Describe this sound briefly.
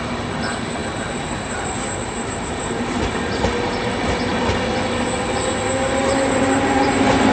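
Regional electric train of double-deck Vivalto coaches with an E.464 electric locomotive running through the station.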